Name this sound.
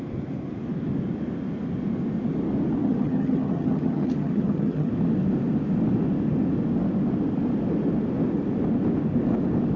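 vehicle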